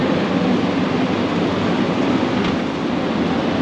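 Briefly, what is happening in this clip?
Steady, even rushing background noise of a large warehouse store's interior, such as its air handling.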